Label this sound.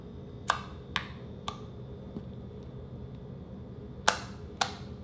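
slime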